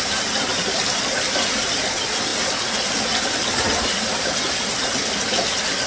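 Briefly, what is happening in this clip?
Small mountain stream running steadily over rocks, a continuous rushing of water.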